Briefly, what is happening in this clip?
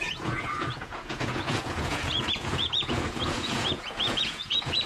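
Day-old chicks peeping.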